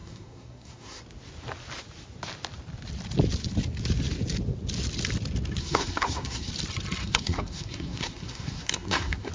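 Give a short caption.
Footsteps on dry ground and twigs being handled, with scattered clicks and crunches. The steps are louder.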